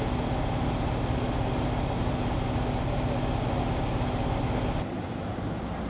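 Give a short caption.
Steady mechanical hum of the parked fire-rescue truck idling, with a constant droning tone.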